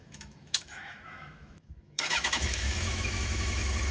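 Honda CBR900RR Fireblade's inline-four engine running steadily, cutting in abruptly about two seconds in. Before it there is only light handling noise and one sharp click.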